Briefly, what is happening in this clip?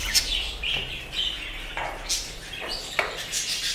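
Budgerigars chirping in their wire breeding cages, with scattered sharp clicks and knocks.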